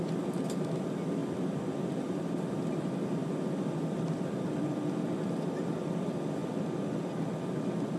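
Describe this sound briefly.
Jet airliner cabin noise while taxiing to the runway: a steady even rush of engines and airflow, with a thin steady whine running through it.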